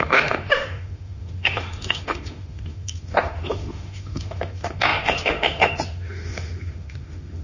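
A person chewing crunchy food close to the microphone, in scattered crunches with a quick run of about six about four and a half seconds in.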